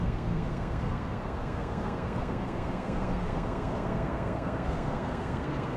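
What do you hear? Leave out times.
Airbus A320 jet engines running as the airliner taxis onto the runway and begins its takeoff roll.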